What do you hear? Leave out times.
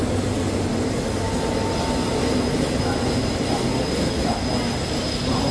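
A diesel-hauled passenger train arriving along the platform.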